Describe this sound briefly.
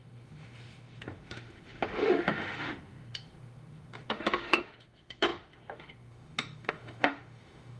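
A metal fork clinking and scraping on a ceramic plate: scattered sharp clinks at uneven intervals.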